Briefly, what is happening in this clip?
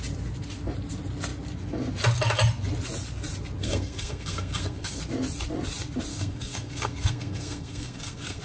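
Small clicks, taps and rubbing of hand tools and parts on a Samsung Galaxy Note 8 being opened up for a battery replacement, with two louder knocks. A steady low hum runs underneath.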